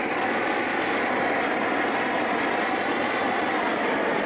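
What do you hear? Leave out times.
Gas torch burning with a loud, steady rushing noise as it heats torch-on bitumen roofing membrane.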